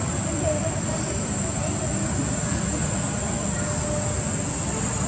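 Steady outdoor ambience: a constant high-pitched insect drone over a low rumble.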